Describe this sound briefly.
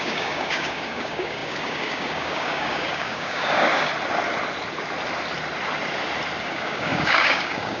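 Small waves lapping in a shallow sea lagoon: a steady wash of water.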